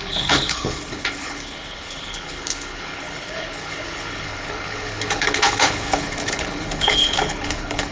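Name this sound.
screwdriver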